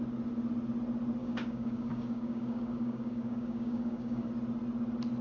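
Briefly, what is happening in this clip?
A steady low electrical hum throughout, with a few light clicks and taps as a silicone spatula scrapes egg mixture and shredded cheese from a plastic bowl into a nonstick skillet.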